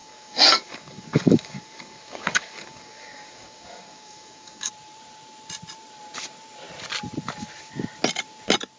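Prospecting pick striking rock and gravel while digging a hole: scattered knocks and scrapes, then a quick run of sharp hits near the end. A faint steady hum runs underneath.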